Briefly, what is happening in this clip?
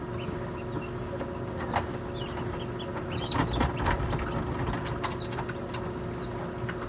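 Newly hatched chicks peeping inside an incubator: many short, high peeps over the incubator's steady hum, with a few soft knocks.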